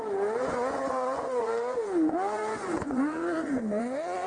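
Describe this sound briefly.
Kart cross buggy's 600 cc motorcycle engine revving hard at high rpm, its pitch climbing and dropping again and again as the driver accelerates, lifts off and shifts gear.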